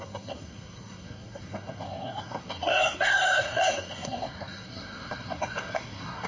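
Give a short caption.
Roosters and hens.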